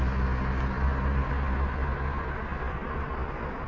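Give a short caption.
A vehicle engine running close by.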